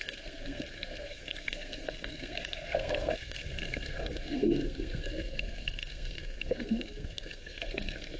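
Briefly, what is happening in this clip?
Sea water heard underwater through a GoPro camera's waterproof housing: a muffled, steady wash with irregular swishes and gurgles of moving water and scattered sharp clicks.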